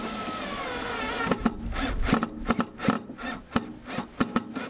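Cordless drill driving a screw through a plastic broom-holder clip into a plywood panel. The motor whines steadily at first; from about one and a half seconds in it runs in short pulses broken by a string of sharp knocks and clicks as the screw bites and seats.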